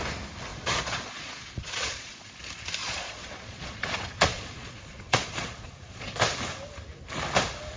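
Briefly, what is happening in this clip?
Brush being cut by hand.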